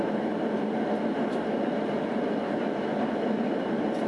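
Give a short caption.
Tatra T6A5 tram running through a tunnel: a steady, continuous rumble of wheels on rails and running gear.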